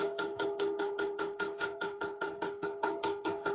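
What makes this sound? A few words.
hammer on metal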